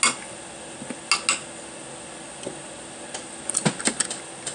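Metal spoon clicking and scraping against a glass bowl as it scoops hot cereal: a few sharp taps early on, a quick cluster of clinks past the middle, then a brief sound from the mouth near the end.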